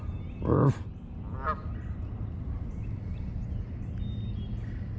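Goose honking: one loud honk about half a second in, with fainter honks just before and after it, then only a low steady background.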